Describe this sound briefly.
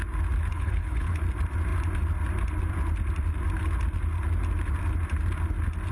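Steady, loud wind rumble and road noise from riding a bicycle at speed, picked up by a seat-post-mounted GoPro Hero 2 in its housing: a deep, constant buffeting with a hiss over it, and no distinct events.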